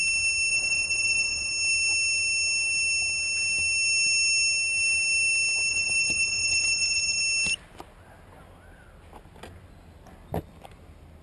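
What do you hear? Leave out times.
MikroKopter quadcopter's motors and propellers spin up and run loudly.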